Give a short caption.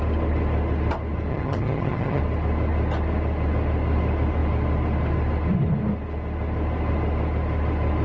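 Diesel semi truck idling steadily, a loud low drone with a faint steady whine over it.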